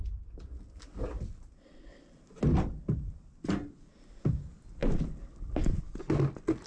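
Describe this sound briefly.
A string of knocks and thumps as a wet/dry shop vacuum and its hose are lifted and carried out of the back of a work truck; the vacuum is not running.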